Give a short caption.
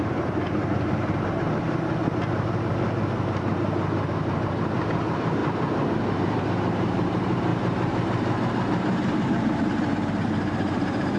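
Slow-moving train of vintage passenger coaches rolling past, wheels rumbling on the rails, with the steady drone of a small diesel shunting locomotive's engine as it hauls them.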